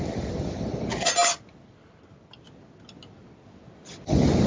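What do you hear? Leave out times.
Handling of a stainless steel folding stove and its parts: scattered metal clicks and scrapes.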